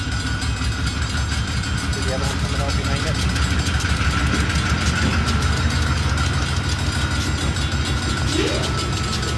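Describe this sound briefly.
GE four-axle Dash 8 diesel locomotive running slowly past.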